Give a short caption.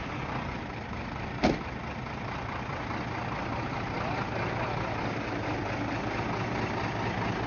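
Hino FG1J truck's diesel engine being started: two brief bursts of sound.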